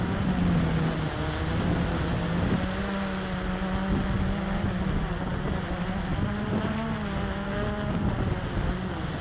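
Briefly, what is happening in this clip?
Multirotor drone's electric motors and propellers running with a steady loud buzz, their pitch wavering up and down as the drone holds and shifts position.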